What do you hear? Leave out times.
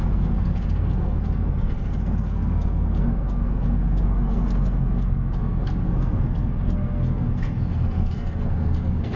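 Diesel city bus engine running, heard from inside the cabin as the bus pulls away and drives on.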